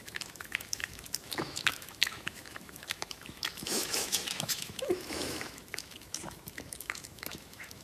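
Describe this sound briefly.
A long-haired dachshund biting and chewing a soft, mushy dried persimmon from a hand: a faint, irregular run of small mouth clicks and smacks.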